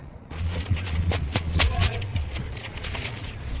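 A raffle draw bag being handled close to the microphone, with an uneven run of sharp crackles and clicks as the numbers inside are rummaged. A low steady rumble runs underneath.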